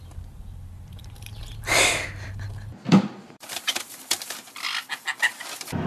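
Pet parrots squawking in short, harsh calls: one loud call about one and a half seconds in, another just after three, then a quick run of short squawks and chatter in the second half.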